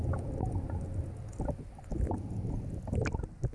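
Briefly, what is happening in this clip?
Muffled water sloshing and rumbling around a GoPro 5 housing on a full-face snorkel mask as the snorkeler swims, with irregular knocks and crackles.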